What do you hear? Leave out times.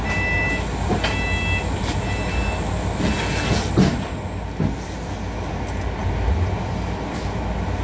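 Interior of a New Routemaster hybrid double-decker bus on the move: a steady low drivetrain and road rumble with occasional knocks and rattles from the body.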